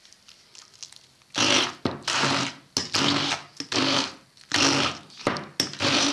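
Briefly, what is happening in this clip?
Stick blender run in short pulses through whole cooked chickpeas.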